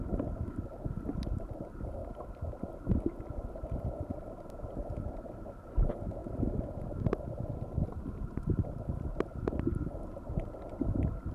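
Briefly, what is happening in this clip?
Muffled underwater sound from a snorkeler's camera: a low wash of moving water with irregular sharp clicks and pops, and a faint steady high hum.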